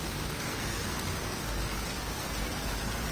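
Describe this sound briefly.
Torrential rain pouring down hard and steadily, a dense even hiss of water on the street, with a low rumble underneath.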